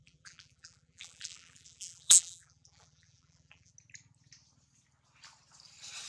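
Soft wet clicks and smacks from a newborn macaque's mouth as it roots about at its mother's belly, scattered irregularly, with one sharp loud click about two seconds in. A faint low buzz runs underneath.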